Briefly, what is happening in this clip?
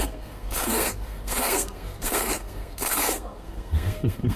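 A person slurping very thick, firm Yoshida udon noodles.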